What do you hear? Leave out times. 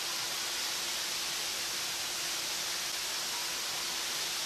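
Steady, even rushing noise with a faint constant hum underneath, unchanging throughout.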